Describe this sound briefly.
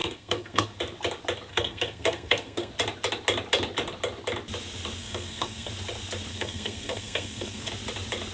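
A utensil stirring and beating a mixture in a glass bowl, clinking against the glass.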